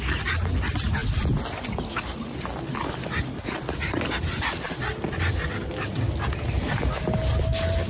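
French Bulldog puppies whimpering and moving about, with small knocks and scuffles; a thin, steady whine sounds in the last few seconds.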